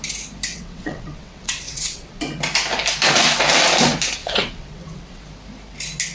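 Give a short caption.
Small pickling cucumbers being trimmed with a knife over a china plate: scattered clicks and scrapes of the blade and cut ends against the plate, with longer rustles as the cucumbers go into a plastic bag.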